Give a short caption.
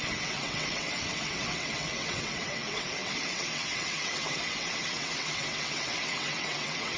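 Horizontal band sawmill running with its blade sawing through a log on the carriage: a loud, steady high-pitched whine over a hiss.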